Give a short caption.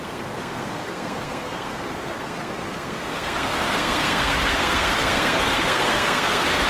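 Rushing water of waterfalls and a mountain stream over rocks, a steady rush.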